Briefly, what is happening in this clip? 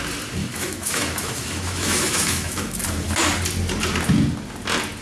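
Fiber rush paper cord rustling and scraping as a strand is pulled across and woven around a chair's seat rails, with a few sharp knocks.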